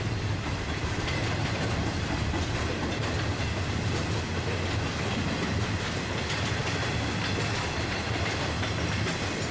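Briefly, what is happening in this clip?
Double-stack intermodal freight cars rolling past on steel wheels, a steady, low rumble of wheels on rail.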